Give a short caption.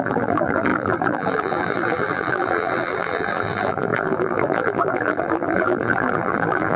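Scuba diver's regulator breathing heard underwater: steady bubbling and gurgling.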